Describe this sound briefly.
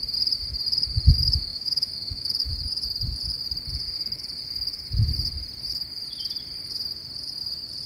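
Crickets trilling in one steady, unbroken high-pitched band.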